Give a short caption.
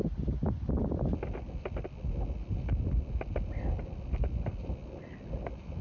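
Wind buffeting the microphone in uneven gusts, a low rumble that swells and drops, with a few faint clicks.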